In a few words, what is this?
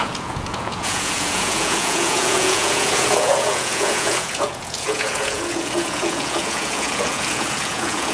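water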